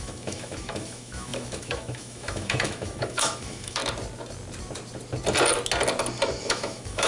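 Light mechanical clicks and rattles of a new drive belt being worked onto a Porter Cable planer's lower pulley by hand while the pulley is turned with an adjustable wrench. There is a sharp single click about three seconds in and louder bunches of clatter around five and seven seconds in.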